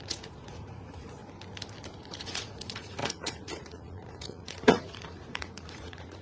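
Clear plastic protective wrap on a leather handbag crinkling as the bag is handled, in scattered crackles with one louder click about four and a half seconds in.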